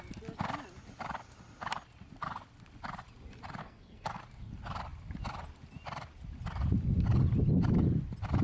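Horse cantering on a sand arena, its hoofbeats falling in a steady rhythm of about three a second. In the second half a low rumble swells for about two and a half seconds and is the loudest sound.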